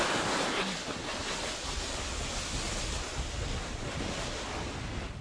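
Wind buffeting an action camera's microphone, with the rushing hiss of a snowboard sliding over snow as the rider carves down the slope. The sound fades out near the end.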